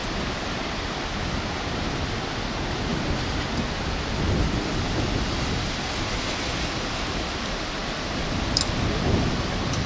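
Steady rushing noise of wind buffeting the microphone, over the roar of the Bhote Koshi river in the gorge below.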